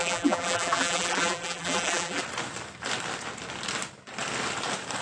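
Large white plastic parcel bag crinkling and crackling as it is handled and pulled open by hand, with sharper crackles about one and a half seconds in and again at about two seconds.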